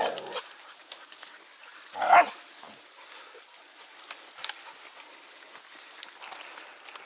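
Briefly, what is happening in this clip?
Hunting dogs barking.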